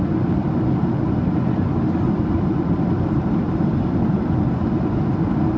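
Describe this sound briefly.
Steady cabin noise of a Boeing 737-800 in flight, heard from a window seat beside the wing: its CFM56 turbofan engine and rushing air make a loud, even, low rumble that does not change.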